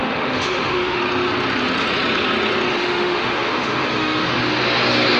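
Steady engine-like hum and hiss of a running vehicle, growing a little louder near the end.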